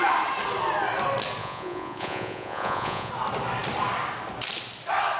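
Male group performing a haka: sharp body slaps and foot stamps about once a second, with shouted chanting in unison between them.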